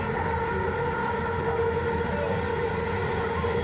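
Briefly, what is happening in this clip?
Vancouver SkyTrain car running along its elevated guideway, heard from inside. It makes a steady rumble with a whine of several tones from its linear induction motors. The tones drift slowly in pitch.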